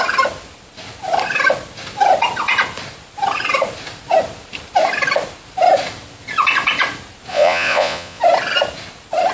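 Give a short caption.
Male wild turkey calling over and over.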